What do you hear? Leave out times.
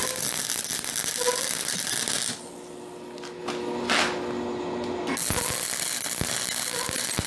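Electric arc welding.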